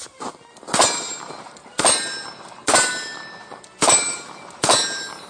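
Five .44 Special revolver shots from a Ruger GP100, about a second apart, each followed by the ringing clang of a steel plate target being hit.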